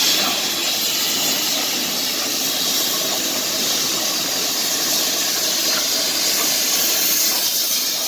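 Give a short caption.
A string of geared steam locomotives, Shays among them, rolling slowly past close by.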